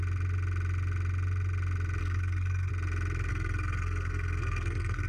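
Quad (ATV) engine idling steadily as a low, even drone, shifting slightly a little over two and a half seconds in.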